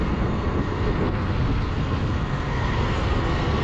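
Steady rush of wind on the microphone over a motorcycle running at an easy cruising speed, with tyres on a wet road.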